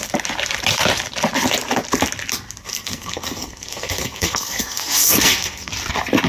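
Plastic mailer bag crinkling and rustling in sharp, irregular crackles as it is opened and a boxed spool of 3D printer filament is pulled out, with the loudest, longest rustle about five seconds in.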